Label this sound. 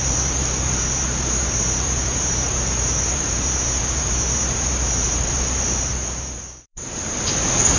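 insects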